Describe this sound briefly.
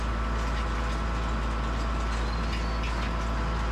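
Pumpkin harvesting rig running: a steady tractor-engine drone with scattered knocks and clatter as pumpkins roll and bump along the roller conveyor.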